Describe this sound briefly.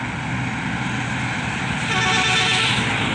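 Combine harvester running steadily as it cuts and threshes standing wheat, a continuous engine and machinery drone.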